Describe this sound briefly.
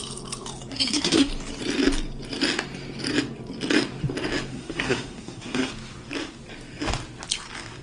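Close-miked chewing and crunching of kettle-cooked potato chips: a steady run of crisp crunches and chews.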